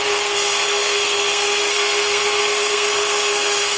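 Festool Kapex sliding compound miter saw running at full speed with a steady whine, making the full-depth pass through melamine board that follows the shallow scribing cut.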